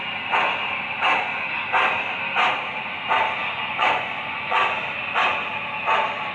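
Sound system (Proto-Sound 3.0) of an MTH O-gauge 4-6-4 J-1e Hudson model steam locomotive playing steam-exhaust chuffs through its onboard speaker as the engine moves slowly. The chuffs come evenly, about three every two seconds, over a steady hiss.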